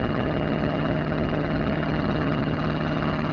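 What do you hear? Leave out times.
Wooden boat's engine running steadily under way, with a steady high whine over its drone.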